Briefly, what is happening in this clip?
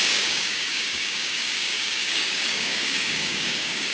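Heavy downburst rain and gusting wind rushing against a window pane in swelling waves.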